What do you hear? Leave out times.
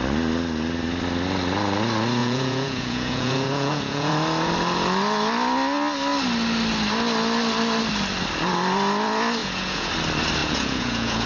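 The four-cylinder 600 cc Suzuki motorcycle engine of a home-built off-road buggy.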